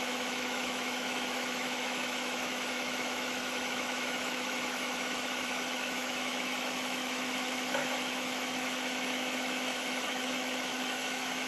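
Countertop blender running steadily on low speed with an even motor hum, mixing a thick, mayonnaise-like homemade Caesar dressing as it is loosened with water.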